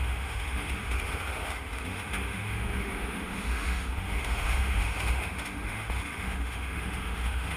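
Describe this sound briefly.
Demolition derby car engine revving up and down, heard from inside the stripped-out cabin, its pitch rising and falling again and again.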